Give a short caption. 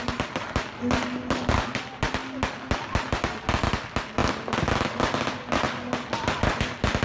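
Firecrackers and fireworks going off nonstop: dense, overlapping strings of sharp bangs and pops, some near and loud, others farther off.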